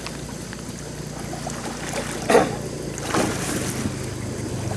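Outdoor ambience at a fish pond: a steady low hum and an even rushing noise, with a brief distant voice calling out about two and a half seconds in.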